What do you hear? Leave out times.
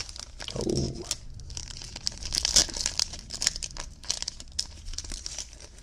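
Foil trading-card pack wrapper being torn open and crinkled by hand: a run of irregular crackles.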